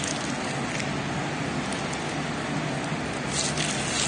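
Steady low background noise with a faint hum, and a few light clicks and scrapes of a spoon against a styrofoam food box, about a second in and again near the end.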